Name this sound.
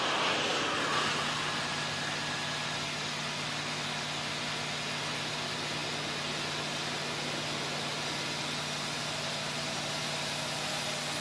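siren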